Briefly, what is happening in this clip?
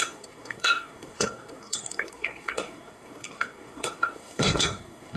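A metal spoon clinking and scraping against a glass dish as halved cherry tomatoes are tossed in dressing, in irregular taps.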